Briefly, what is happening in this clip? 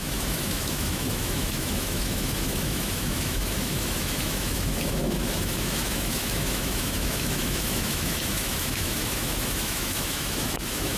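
Thunderstorm.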